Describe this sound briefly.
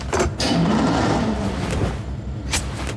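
A knife cutting through a loaf of dense bread down onto a table: about eight sharp knocks at uneven intervals, with longer scraping strokes between them.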